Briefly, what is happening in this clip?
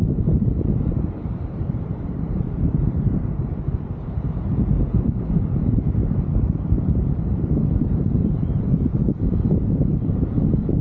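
Wind buffeting an outdoor microphone: a steady low rumble that rises and falls in gusts.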